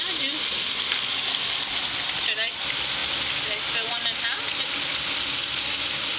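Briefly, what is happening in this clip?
Meatballs frying in oil in a skillet: a steady sizzle.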